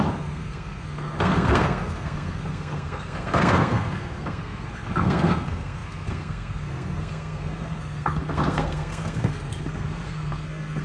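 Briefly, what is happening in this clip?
Cat hydraulic excavator's diesel engine running steadily while its bucket and thumb tear into a building.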